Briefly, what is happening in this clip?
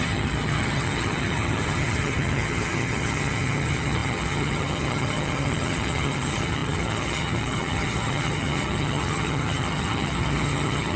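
Jet dragster's turbojet engine running on the starting line.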